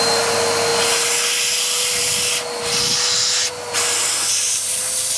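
Bissell Power Force Helix upright vacuum cleaner's motor running with a steady whine and a loud rush of air pulled in at the open hose inlet. The air rush dips briefly twice and drops away near the end. It has good suction.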